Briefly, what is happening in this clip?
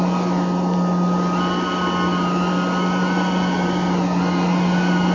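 LG Hom-Bot robot vacuum cleaner running, a steady motor and fan whir with a high whine.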